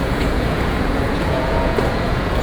Walking at the station, Walk towards the station exit, Footsteps, The train leaves the station
Dajia District, Taichung City, Taiwan, 19 January 2017, 10:47